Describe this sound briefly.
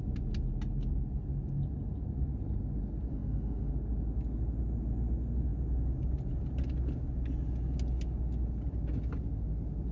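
Car driving along a road, heard from inside the cabin: a steady low rumble of engine and tyre noise, with scattered light clicks.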